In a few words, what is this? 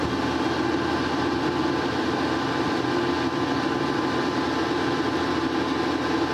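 lathe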